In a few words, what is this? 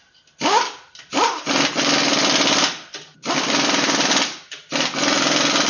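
impact wrench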